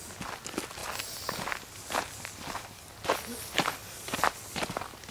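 Footsteps walking on a dry dirt trail strewn with fallen leaves, at a steady pace of about two steps a second.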